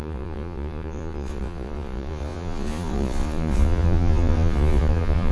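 Mercedes-Benz OC500LE bus's 12-litre turbocharged CNG six-cylinder engine and drivetrain, heard from inside the passenger cabin. A steady low rumble grows louder about three and a half seconds in, with a rising whine as the bus picks up speed.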